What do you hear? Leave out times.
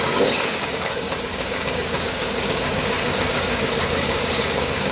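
1969 Corvette V8 starting cold after three months standing.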